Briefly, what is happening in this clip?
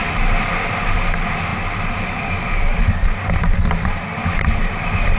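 Mountain bike rolling fast down a dirt and stone trail: the tyres run over loose ground under a steady rush of noise, broken by frequent sharp clatters and knocks as the bike jolts over rocks and bumps.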